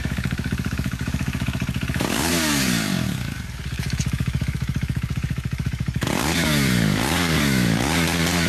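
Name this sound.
motorcycle exhaust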